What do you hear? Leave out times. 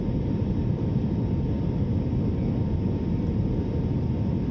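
Jet airliner cabin noise on the descent: a steady roar of engines and rushing air heard from a window seat, with a faint steady whine over it.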